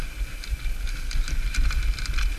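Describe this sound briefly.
Downhill mountain bike riding fast over a rough dirt trail.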